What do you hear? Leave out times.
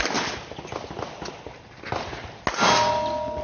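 Pistol shots fired in quick strings during an IPSC course of fire, about two dozen in all.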